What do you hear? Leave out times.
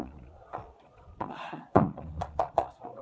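Irregular knocks and thumps of hands, feet and body on wooden decking during push-ups and squat jumps, with bursts of a man's hard breathing in between.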